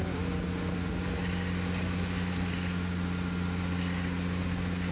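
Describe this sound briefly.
Excavator-mounted vibratory pile hammer shaking a long steel beam pile down into sandy ground: a loud, steady low drone.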